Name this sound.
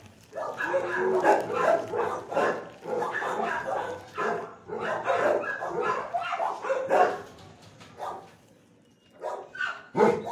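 dog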